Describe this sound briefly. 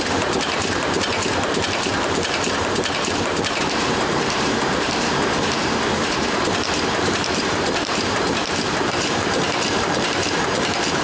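Cold heading machines forming screw blanks from steel wire, running with a fast, steady clatter of rapid strokes.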